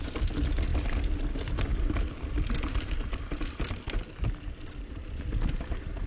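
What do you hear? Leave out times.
Mountain bike ridden fast down a dry dirt trail: wind buffeting the bike-mounted microphone, tyres on dirt and stones, and the bike's frame and chain rattling over bumps.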